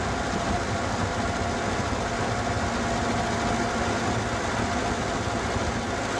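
1940 Ford 9N tractor's four-cylinder flathead engine running steadily.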